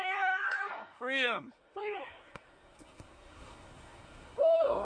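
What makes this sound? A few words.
firework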